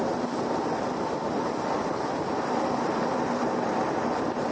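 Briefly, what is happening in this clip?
A car at highway speed: steady road noise of tyres on the pavement mixed with wind noise.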